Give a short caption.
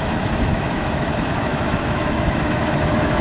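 Maxxi Bimo 102L rice combine harvester running.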